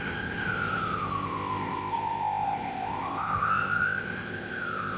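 Sheriff's patrol car siren on a slow wail, falling in pitch for about three seconds, then rising again and starting to fall near the end.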